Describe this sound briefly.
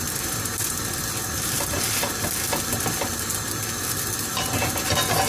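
Stuffed brick-pastry square frying in a butter-and-oil mix in a nonstick pan, with a steady sizzle.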